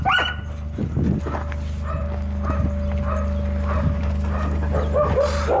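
Dogs barking and yipping: two sharp barks right at the start, fainter yips through the middle, and a quick run of barks near the end.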